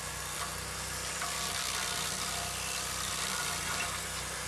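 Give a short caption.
Vermeer SC252 stump grinder running steadily, its spinning cutter wheel grinding a tree stump down below ground level and throwing out wood chips and soil: a constant engine drone under a rough grinding noise that swells at times as the teeth bite.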